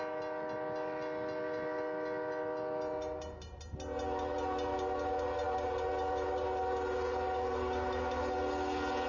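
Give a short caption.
Locomotive air horn sounding a chord in long blasts as a train plows through deep snow.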